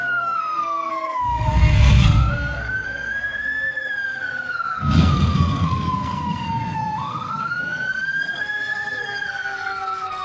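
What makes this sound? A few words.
siren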